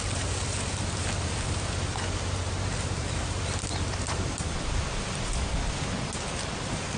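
Charcoal embers crackling and meat sizzling under a pig head roasting on a spit while it is basted with chili sauce, with a few sharp pops around the middle.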